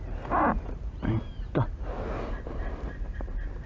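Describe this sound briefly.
A few bird calls.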